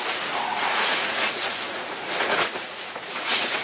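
Continuous rustling of a coat's fabric as it is pulled off and handled, swelling and easing in loudness.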